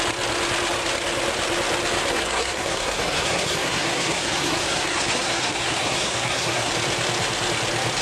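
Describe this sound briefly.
1941 John Deere B's two-cylinder gasoline engine running steadily, its firing pulses coming as a fast, regular beat.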